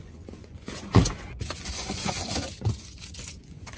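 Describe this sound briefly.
Bedding and camping gear being handled and packed away: irregular rustling and scraping.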